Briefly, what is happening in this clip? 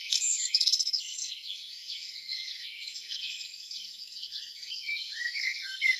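Dawn chorus: many songbirds singing at once, a dense weave of overlapping chirps, whistles and trills, with louder phrases from nearer birds coming and going.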